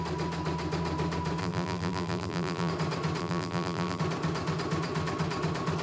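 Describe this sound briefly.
CNY E900 computerized embroidery machine stitching a design: a fast, even needle rhythm over a steady motor hum.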